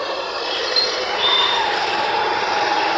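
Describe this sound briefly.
Busy town street traffic: vehicles running past with short high-pitched horn beeps.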